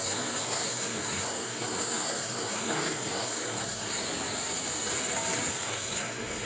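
Wood pellet production line running: the pellet mill and its sawdust feeder make a steady mechanical noise with an even, high hiss.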